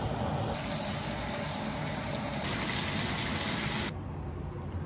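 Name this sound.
frying bacon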